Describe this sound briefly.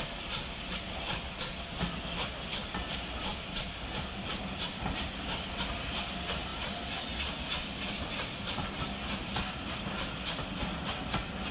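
Two unrebuilt Bulleid light Pacific steam locomotives, West Country class 34007 Wadebridge and Battle of Britain class 34081 92 Squadron, double-heading a train as it pulls away: a steady steam hiss with exhaust beats that come faster as the train gathers speed.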